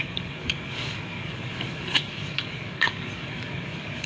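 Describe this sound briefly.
Close-up wet mouth sounds of someone eating cooked pork leg by hand.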